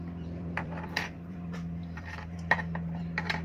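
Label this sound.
screwdriver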